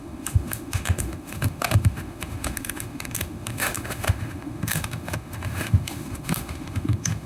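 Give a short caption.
Plastic strapping band being worked by hand, its strip ends slipped and pressed in under the woven strands of a small basket: irregular light clicks and rubbing, with a few sharper clicks.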